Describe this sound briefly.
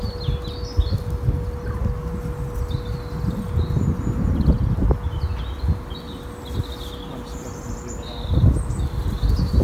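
Small birds chirping and singing throughout.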